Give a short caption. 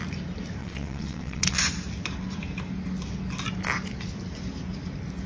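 Paintbrush dabbing and scraping thick, gritty baking-soda paint onto a glass bottle: a few short scratchy strokes.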